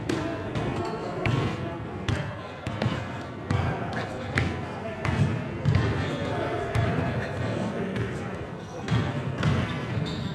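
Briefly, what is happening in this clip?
Basketball game on an indoor court: a basketball bouncing on the floor in irregular thuds, with players' voices calling out.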